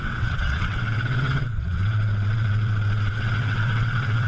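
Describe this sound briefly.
Mud truck's engine revving up and down again and again as its tyres churn through a mud pit.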